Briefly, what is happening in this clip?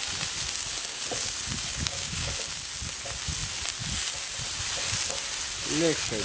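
Beef burger patties sizzling steadily on a hot steel gas plancha griddle.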